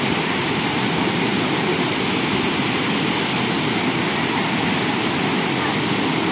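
Small waterfall pouring over boulders into a pool: a steady rush of falling water.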